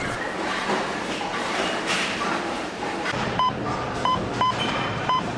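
Wheels of a rolling bowling-ball bag rumbling along a hard floor. Then a bowling lane scoring console's keypad beeps four times, short beeps a little under a second apart, as a bowler's name is typed in.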